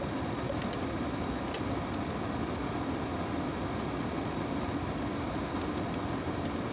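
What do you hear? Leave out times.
Inside a pickup's cab driving slowly over a rough dirt trail: steady low road and engine rumble, with frequent small clinks and rattles from loose things in the cab jolting over bumps, busiest in the first two-thirds and thinning out later.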